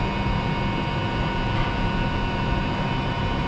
W Cache La Poudre St, Colorado Springs, CO, USA - El Pomar Drone
Mechanical/electrical drones from outside a facilities building, between El Pomar Gym and Honnen Ice Rink on Colorado College campus. An employee checks what I am doing at the end